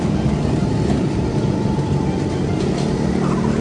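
Honda RS150R motorcycle engine running at a steady speed, with an even hum and no revving.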